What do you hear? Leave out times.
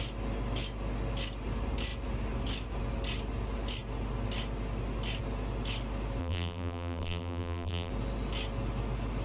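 Chain binder being cranked loose on a combine's tie-down chain.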